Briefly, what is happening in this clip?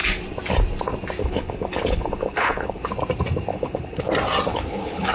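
Macaroni being stirred with a spoon through evaporated milk and melted cheese in a metal pot.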